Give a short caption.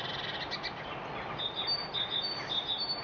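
Songbirds singing and chirping over a steady hiss.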